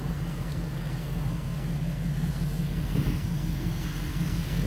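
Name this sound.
truck engine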